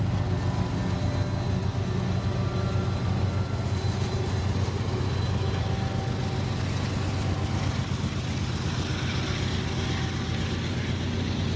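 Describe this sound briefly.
A Union Pacific freight train passing close by: several diesel locomotives run steadily with a deep engine drone, over the rumble of the rolling train.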